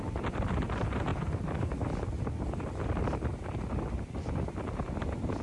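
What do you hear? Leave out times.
Wind buffeting the microphone over the steady running of a flat-bottom boat's motor and the rush of water as the boat travels along at speed.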